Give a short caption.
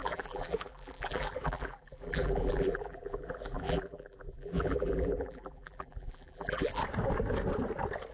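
Muffled water sound from a camera held underwater while snorkeling.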